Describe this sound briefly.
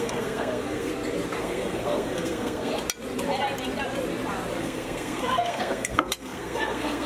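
Crowd chatter in a busy dining hall, with a metal fork clinking and scraping on a ceramic plate as fruit is pushed off it, and a couple of sharp clinks.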